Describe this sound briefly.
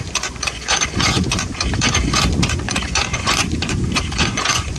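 Belt-driven winch drum turning at an oil well, its steel wire cable clicking and rattling over the drum and pulley in quick, uneven ticks as it is wound, over a steady low rumble.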